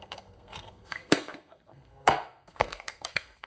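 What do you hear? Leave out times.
Handling noise from a 9-volt battery and a Røde on-camera microphone: a string of sharp clicks and knocks with light rustling between them.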